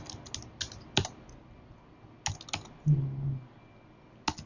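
Computer keyboard being typed on in short bursts of keystrokes, a few quick clicks at a time, with a brief low hum twice between them.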